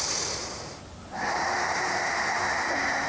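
A woman's slow, faint breathing through the nose: one breath fading out about half a second in, then, after a short silence, a longer breath lasting almost to the end.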